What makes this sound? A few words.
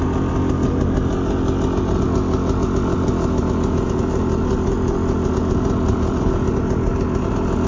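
motorcycle engine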